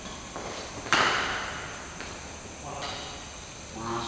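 A badminton racket strikes the shuttlecock with a sharp crack about a second in, echoing briefly in the hall. A few fainter taps of play come before and after it.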